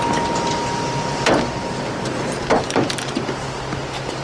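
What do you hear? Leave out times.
Metal clicks and knocks from a car's license plate and its fittings being worked on.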